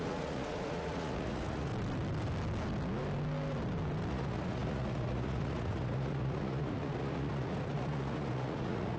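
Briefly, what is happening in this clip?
Dirt-track modified race car's V8 engine heard from on board, revving up and down repeatedly as it laps, very loud and pinned at full scale, with a dense rush of wind and track noise.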